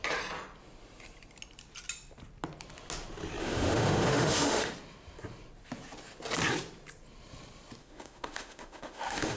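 A blade cutting through the packing tape on a large cardboard box: one long scraping rasp of about two seconds, then shorter scrapes and knocks as the cardboard flaps are pulled open.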